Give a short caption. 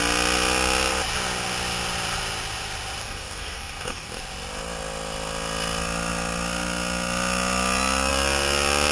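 Triumph Thruxton 900's air-cooled parallel-twin engine through a D&D 2-into-1 aftermarket exhaust, heard from the saddle while riding. It pulls up through the revs in several rising runs, and the pitch drops between them as the throttle is rolled off, with steady wind noise throughout.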